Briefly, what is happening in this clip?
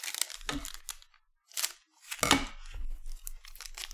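A 2020-21 Select Basketball hobby pack's foil wrapper being torn open and crinkled as the cards are pulled out: irregular crackling rustles.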